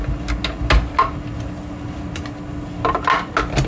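Clear plastic cutting plates and a die being handled and set onto a manual die-cutting machine: a scatter of sharp plastic clicks and taps, bunched near the end.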